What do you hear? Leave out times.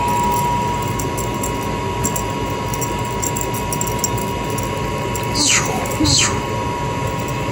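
Steady hum of a basement water heater running, which the owner calls pretty loud.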